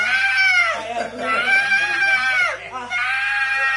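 A man's voice bleating like a goat: three long, drawn-out cries, each rising and then falling in pitch.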